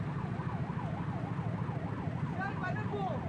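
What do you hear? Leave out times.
Emergency vehicle siren wailing.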